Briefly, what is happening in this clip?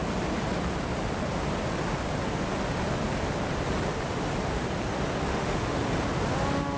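Heavy wind rush on the onboard camera's microphone of a TBS Caipirinha FPV flying wing in flight.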